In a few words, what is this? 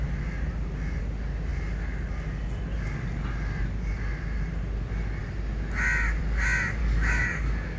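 crow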